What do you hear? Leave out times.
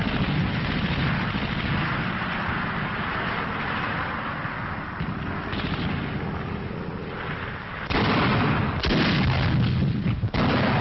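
Battle sound on an old newsreel soundtrack: gunfire and explosions.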